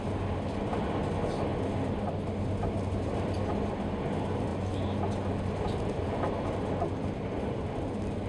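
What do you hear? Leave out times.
Passenger ferry under way, heard inside the cabin: a steady deep engine hum over a constant rushing noise, with a few light clicks and rattles.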